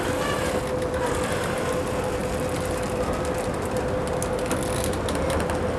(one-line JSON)
{"title": "Puerto Olímpico de Barcelona, Barcelona, Catalunya, Spain - Boats in the marina", "date": "2014-12-07 15:33:00", "description": "Boats pulling at their moorings, squeaking, creaking, and squealing.", "latitude": "41.39", "longitude": "2.20", "altitude": "6", "timezone": "Europe/Madrid"}